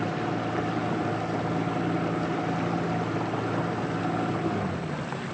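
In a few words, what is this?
boat motor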